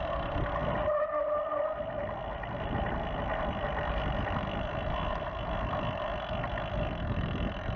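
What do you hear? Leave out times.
Steady wind rush and tyre rumble on a bike-mounted action camera's microphone as a mountain bike rolls along a paved road.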